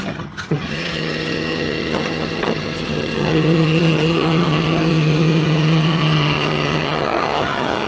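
Motor of a powered hydraulic rescue tool running with a steady whine, with a single sharp click a couple of seconds in; the pitch drops and settles lower about seven seconds in.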